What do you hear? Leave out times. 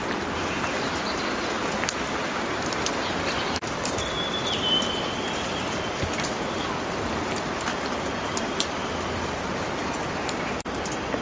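Wood fire crackling in the firebox of a metal stove: a steady hiss with scattered small pops and snaps.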